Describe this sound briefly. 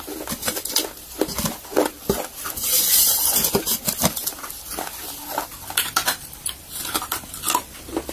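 Hard baked clay being bitten and chewed close to the microphone: a long run of sharp, dry crunches and cracks.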